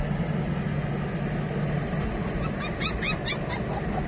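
Australian Shepherd puppies yipping: a quick run of about five short, high yips about three seconds in, over a steady low hum.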